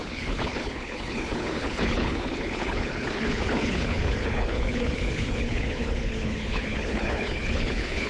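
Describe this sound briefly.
Yeti SB130 full-suspension mountain bike riding down dry dirt singletrack: tyres rumbling over the dirt and the bike rattling, with wind buffeting the handlebar-mounted microphone. A few sharp knocks mark hits from bumps.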